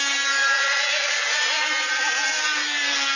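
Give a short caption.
Several small diesel model-aircraft engines of control-line combat models running flat out together: a high buzz made of several overlapping pitches, each rising and falling every lap or so as the models circle the pilots.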